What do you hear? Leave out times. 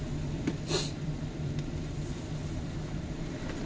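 A car's engine and its tyres on a wet road, heard from inside the cabin as a steady low rumble with a constant hum, with a few faint ticks.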